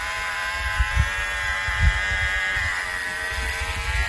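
Electric hair clippers buzzing steadily while cutting hair, the pitch sagging slightly a couple of times as the blades bite. A few soft low thumps sound underneath.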